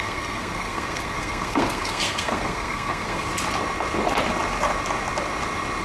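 Scattered light taps and scuffs of a kitten wrestling and rolling with a toy mouse on the carpeted base of a cat tree, over a steady faint hum.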